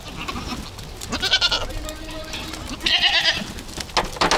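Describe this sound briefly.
Goats bleating.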